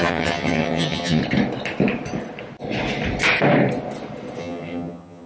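Small clicks and rustles of strappy heeled sandals and a clutch bag being handled, with one sharper knock about three seconds in; the handling grows quieter after it.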